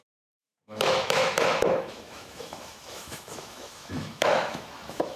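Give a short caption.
A mallet knocking wooden shelf slats into place in quick runs of rapid taps, with pauses between the runs.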